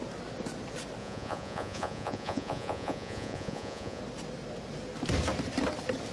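Table tennis rally: the celluloid ball clicks sharply off bats and table in a quick run of about eight hits. About five seconds in, a loud crowd of spectators breaks into shouting and cheering.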